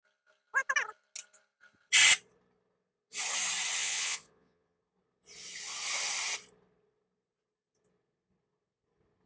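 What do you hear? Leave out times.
Clicks, scrapes and rubbing as the plastic fuel pump assembly of a Honda SP 125 is worked apart by hand.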